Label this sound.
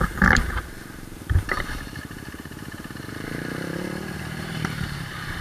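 motorcycle engine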